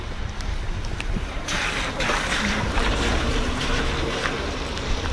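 Wind noise on an outdoor microphone: a steady low rumble, with a louder hiss for about a second starting one and a half seconds in.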